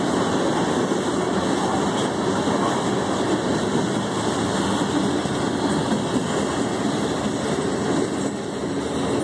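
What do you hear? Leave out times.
Loaded covered hopper sand cars of a freight train rolling past at close range.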